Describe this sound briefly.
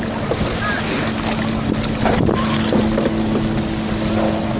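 Small waves lapping and splashing against a rocky shore, with wind on the microphone. A steady low hum runs underneath, and there are several short sharp knocks.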